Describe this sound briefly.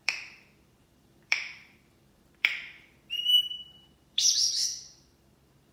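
African grey parrot vocalizing.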